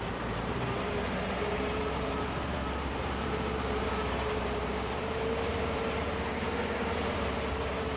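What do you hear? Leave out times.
Ursus tractor's diesel engine running steadily as the tractor drives along, heard from the driver's seat, with a whine that comes and goes over the engine noise.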